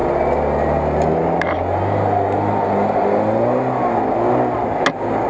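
UAZ-469 off-road vehicle's engine running at low revs as it crawls through mud on big tyres, its note rising and falling with the throttle. A single sharp crack about four and a half seconds in.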